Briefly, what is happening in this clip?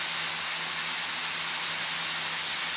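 DeWalt angle grinder running steadily with a steel rod held against its disc, grinding a point onto the rod: a constant hissing grind of metal over the grinder motor's hum.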